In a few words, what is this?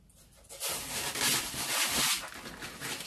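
plastic wrap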